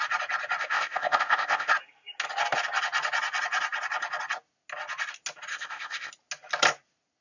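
Rapid scratching strokes, made to pass for scratching the code panel of a scratch-off gift card. There is a long run, a brief pause, a second run, then two shorter runs and a sharp click.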